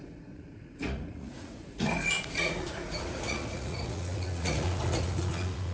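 Schindler traction elevator doors opening at a landing: a thud about half a second in, then the stainless-steel doors sliding open with metallic clattering and clinking over a low steady hum.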